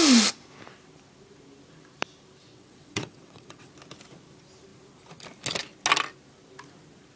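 A loud burst with a pitched sound that rises then falls, cut off less than half a second in. Then a few scattered light clicks and knocks of LEGO plastic pieces as a hand moves a green LEGO vehicle against a LEGO train.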